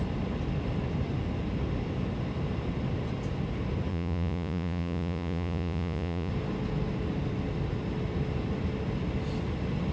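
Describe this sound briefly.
Steady cabin roar of an Airbus A320-232 in descent, heard inside the cabin: a rush of airflow over the fuselage mixed with the hum of its IAE V2500 engines, with a faint steady whine that comes and goes.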